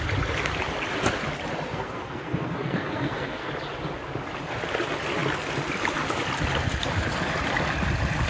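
Small woodland stream running, a steady rush of water.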